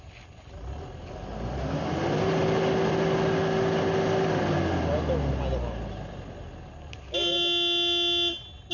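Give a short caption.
A motor vehicle passes.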